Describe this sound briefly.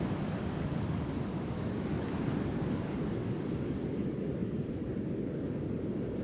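Ocean surf breaking and washing up a sandy beach, with wind on the microphone.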